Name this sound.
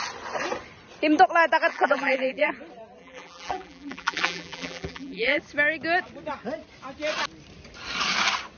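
shovel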